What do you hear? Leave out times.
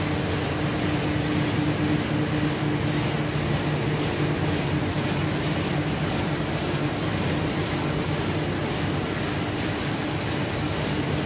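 Triumph 5 two-ply flat-handle paper bag machine running at production speed: a steady mechanical hum with a thin high whine over it and a fast, even beat from its cyclic forming and cutting.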